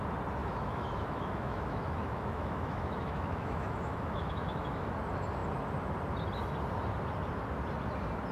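Steady outdoor background noise, a low even hum, with a few faint high bird chirps scattered through it.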